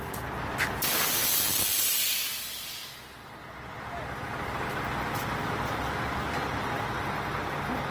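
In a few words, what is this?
air brake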